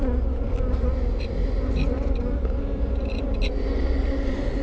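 Honeybees buzzing around an opened hive: a steady, even hum of many bees, with a few faint clicks over it.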